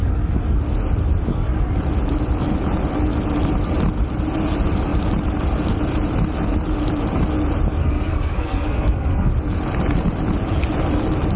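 Wind rushing over an Insta360 ONE X2 action camera's microphone on a Garneau Garibaldi G2 gravel bike descending at speed, with tyre and road rumble: a steady low rumble with a constant hum running through it.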